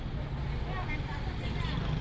Dexing Rd., Huwei Township - Walking in the market
Walking in the market, motorcycle, Vendors, Helicopter sound
Huwei Township, Yunlin County, Taiwan, 3 March 2017